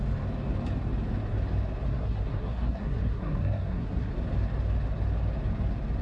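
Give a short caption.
Small wooden fishing boat's engine running with a steady low drone, under a constant rush of wind and water noise.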